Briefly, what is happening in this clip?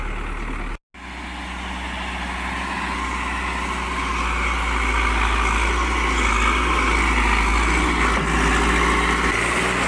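Diesel engine of a backhoe loader running steadily, a deep even drone.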